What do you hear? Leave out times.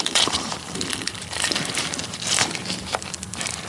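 Wet squelching and crackling as raw soy-marinated crab (ganjang-gejang) is squeezed and broken apart by gloved hands, and its shell is scraped out. The sound comes as irregular clicks and snaps in several busy spells.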